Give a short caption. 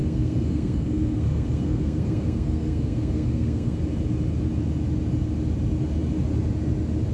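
Jet airliner's engines heard inside the cabin during the climb after takeoff: a loud, steady low rumble with a constant hum.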